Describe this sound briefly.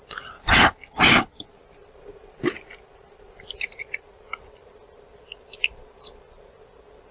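A metal workpiece being handled and set into a fixture plate on a mini mill's table.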